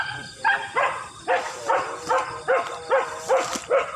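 Hunting beagle barking in a rapid, even series of loud barks, about two or three a second, typical of a hound in pursuit.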